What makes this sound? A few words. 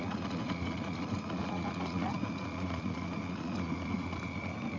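blender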